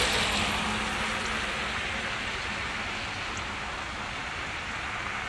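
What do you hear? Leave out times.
Cars and pickup trucks driving through floodwater over the road, tyres splashing and hissing through the water over a steady low rumble.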